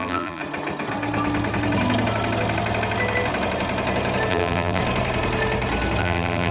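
Mahindra Yuvraj 215 mini tractor's single-cylinder diesel engine running steadily under load with a fast, even clatter as it pulls a tillage implement through the soil.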